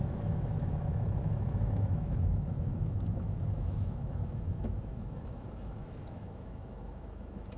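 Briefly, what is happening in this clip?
Car driving slowly: a steady low rumble of engine and tyres that eases as the car slows, with a brief click.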